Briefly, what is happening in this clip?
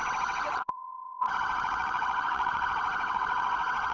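Police car sirens yelping in a rapid rising-and-falling warble, with more than one siren sounding together.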